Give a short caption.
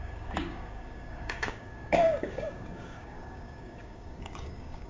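Someone eating: a spoon and fork clink and scrape against plates now and then.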